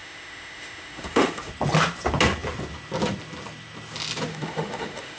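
A run of sharp knocks and scuffles, loudest about a second in and twice more over the next second, as a dog moves about after a frisbee.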